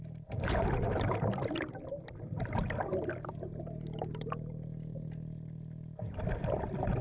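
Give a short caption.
Diver breathing underwater on a hookah regulator.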